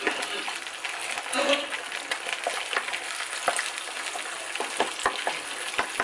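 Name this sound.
frying eggs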